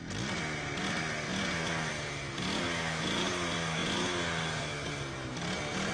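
Small motorcycle engine revved in repeated short blips as the throttle grip is twisted, its pitch rising and dropping back again and again.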